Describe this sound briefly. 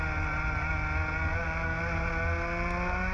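A 125cc two-stroke TAG kart engine racing at high revs.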